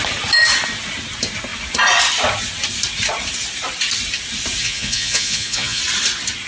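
A kitten's paws and claws tapping and scraping against a mirrored sliding closet door, in light irregular clicks and taps. There is a short squeak about half a second in and another at about two seconds.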